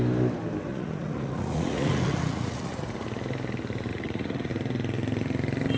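Street traffic: motor vehicle engines running and passing by, their pitch sliding up and down as they go. A brief high tone sounds about five and a half seconds in, and the sound drops out suddenly near the end.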